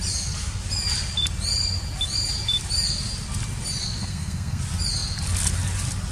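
A small bird chirping over and over in short, high notes, some dropping in pitch, about once or twice a second, over a steady low rumble.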